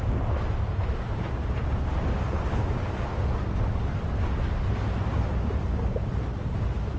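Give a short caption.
Steady wind buffeting the microphone over the rush of water along the hull of a Farr 280 racing sailboat under sail.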